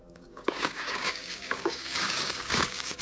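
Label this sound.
bubble wrap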